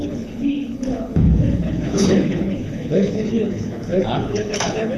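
Indistinct talking in the room, with a low thump a little under one and a half seconds in and a couple of sharp metallic clinks later on.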